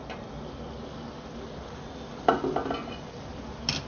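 Potato and cauliflower sizzling faintly in a covered steel pan over a low flame. About two and a half seconds in, a short clatter, then two sharp metal clinks near the end as the water-filled steel plate covering the pan is lifted off.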